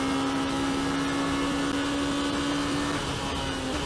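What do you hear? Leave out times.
Onboard sound of a sports-prototype race car's engine at high revs on track.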